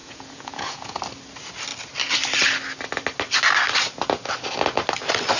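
Pages of a picture book being turned and handled: faint paper rustling and crinkling with small clicks, starting about one and a half seconds in.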